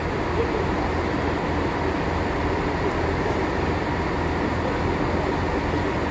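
Steady background noise of a large railway station concourse: an even low rumble and hum with no distinct events, cutting off suddenly near the end.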